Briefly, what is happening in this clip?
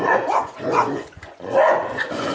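A dog barking again and again at a gray langur monkey perched out of reach on a wall, in runs of several barks with a few short pauses.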